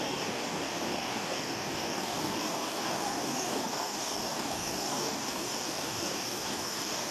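Muddy floodwater rushing down a street in a torrent: a steady, even rush of water that cuts off abruptly near the end.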